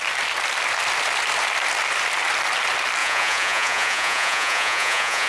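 Large audience applauding, starting suddenly and holding steady.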